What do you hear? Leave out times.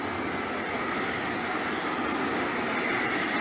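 A long freight train of tank wagons rolling past on the rails.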